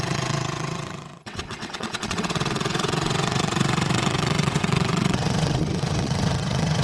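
Small Honda four-stroke outboard motor running on a dinghy. The sound breaks off briefly after about a second and a half, then comes back as a rapid chatter that settles into steady running.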